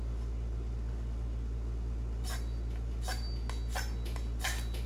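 A CRKT Chanceinhell machete scraped down a ferro rod (fire steel) in several short, sharp rasps starting about halfway in, the loudest near the end. The machete is only just able to strike sparks from the rod. A steady low hum runs underneath.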